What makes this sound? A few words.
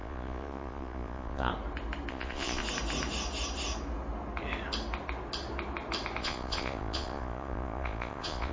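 button clicks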